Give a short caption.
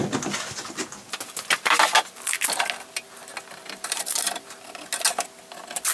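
Hand backsaw in a metal miter box cutting through teak slats, in steady spells of strokes, with clicks and knocks of clamps and wood being set in place in between.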